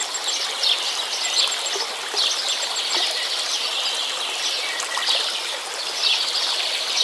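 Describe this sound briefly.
Small birds chirping in quick, dense runs, with now and then a short whistle, over a steady soft rush of rippling water.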